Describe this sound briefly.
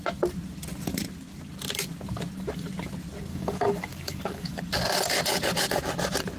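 A machete blade being sharpened by hand, rubbed again and again against a hard edge: rasping scrapes of metal in uneven runs of strokes.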